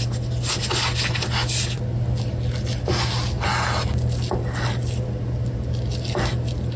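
Chef's knife cutting green onions and imitation crab sticks on a wooden cutting board: a handful of separate short cuts, each a quick slice with a light knock of the blade on the wood, over a low steady hum.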